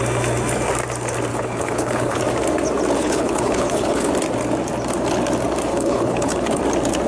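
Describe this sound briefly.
Large-scale garden model train, a Bachmann 'Thomas' locomotive hauling coaches, rolling along the track: a steady rumble of wheels on the rails with rapid fine clicking, over a low steady hum.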